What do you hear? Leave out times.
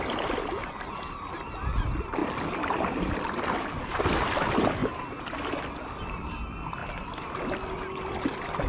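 Birds calling over and over, many short wavering cries overlapping throughout, over a steady wash of water noise.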